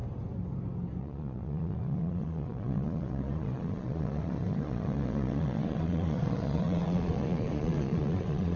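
NASCAR Cup Series stock car pushrod V8 engines running steadily at low revs as the cars roll slowly out of the garage.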